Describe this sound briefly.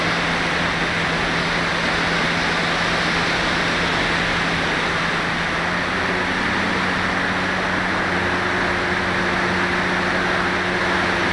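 Onboard audio from an FPV glider in flight: steady wind noise from the airflow over the airframe and camera.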